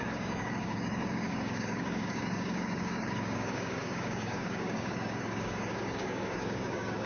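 Soybean dehulling machine running steadily: a continuous motor drone that does not change, as the machine splits soybeans and separates the skins.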